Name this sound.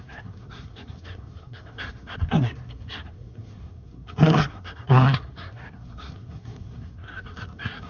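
dog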